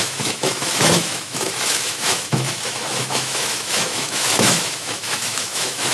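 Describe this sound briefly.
Plastic sheeting crinkling and crackling irregularly as it is moved and handled, with a few louder crackles among softer rustling.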